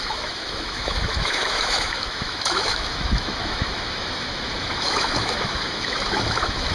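Kayak paddle strokes dipping and splashing in flowing river water, over the steady rush of the current, with a few sharper splashes.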